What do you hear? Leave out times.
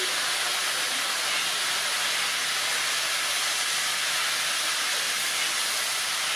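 Steam locomotive standing still and hissing steam, a loud, steady, even hiss with no chuffing.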